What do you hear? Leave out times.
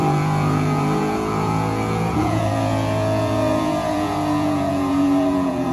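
Pontiac GTO's V8 running on a chassis dyno, easing off with its engine note slowly falling and wavering.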